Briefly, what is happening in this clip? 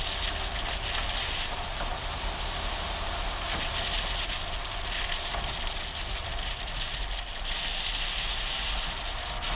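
Steady road and engine noise from a car rolling downhill at speed, with a heavy low wind rumble on the microphone and a faint tone that drifts slowly in pitch.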